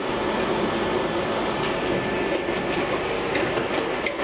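Steady machinery running with a constant hum, with a few light clicks and rattles of empty plastic water bottles being handled and rinsed.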